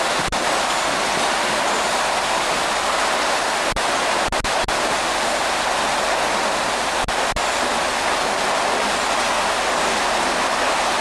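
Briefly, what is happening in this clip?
Water rushing steadily through the sluice gates of a weir.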